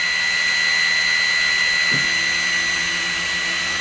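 Aufero Laser 2 10-watt laser engraver running a framing pass, with its laser module's cooling fan giving a steady high whine and hiss. About two seconds in, a lower steady hum joins as the stepper motors drive the head around the outline of the design.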